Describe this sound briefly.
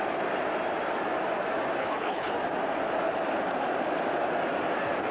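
Large football stadium crowd singing and chanting, a steady mass of voices.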